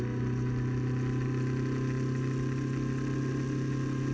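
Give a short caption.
Motorcycle engine running steadily while cruising in sixth gear.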